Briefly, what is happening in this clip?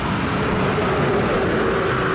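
Scania truck on the road: engine running under road and tyre noise, its pitch rising and falling.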